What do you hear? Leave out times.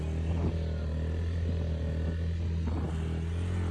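Yamaha youth quad's small single-cylinder four-stroke engine running at a steady speed while being ridden along a dirt trail.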